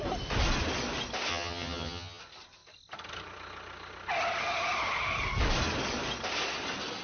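Loud crash-and-skid noise as a toy train collides with a toy trailer and derails, in two noisy stretches with a brief gap near the middle. A held tone of two pitches sounds over it about four seconds in for a second and a half.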